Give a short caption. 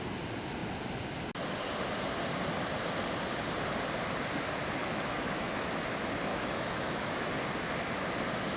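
Creek rapids rushing and churning over large boulders: a steady, full roar of white water.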